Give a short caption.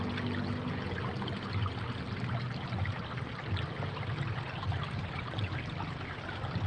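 Shallow water trickling and lapping among rocks, full of small irregular ticks and drips, over a low unsteady rumble.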